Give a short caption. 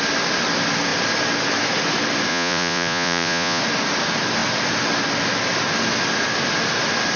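Tunnel car wash machine running: a loud, steady rushing noise with a low motor hum.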